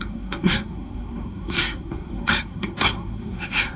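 Soldering iron working cheap solder onto a circuit-board pad: about six sharp clicks and short crackles, some with a brief hiss, the sharpest about three seconds in.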